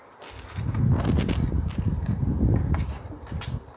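Hands handling and folding a sheet of origami paper against a board: irregular low rubbing and thudding with faint paper rustles, starting about a second in.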